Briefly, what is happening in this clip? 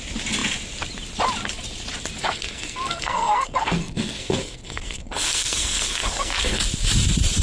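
Domestic chickens clucking, with several short wavering calls.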